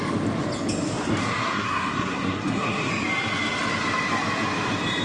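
Crowd of spectators in a sports hall cheering and shrieking, a loud steady roar with long high-pitched squeals running over it.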